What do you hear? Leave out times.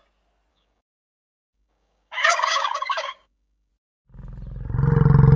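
Male turkeys gobbling in short bursts.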